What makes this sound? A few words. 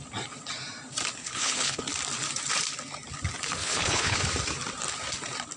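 rustling branches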